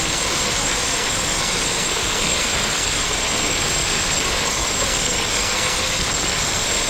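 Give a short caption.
Loud, steady hiss on the audio of an analog FPV video link from an Eachine Racer 250 quadcopter in flight, with a thin high whine held throughout. Under the hiss a faint tone rises and falls.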